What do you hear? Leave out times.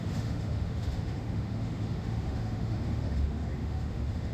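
Scania K230UB city bus under way, heard from inside the passenger cabin: a steady low drone of its rear-mounted diesel engine with road noise, and a few short clicks and rattles scattered through.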